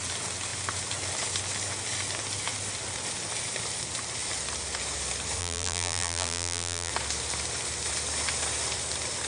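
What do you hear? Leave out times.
Steady hissing rush of a burning building being hosed down, with scattered crackles.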